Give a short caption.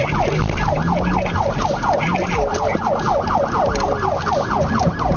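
Police siren sounding continuously, its pitch rising and falling, over road and vehicle noise.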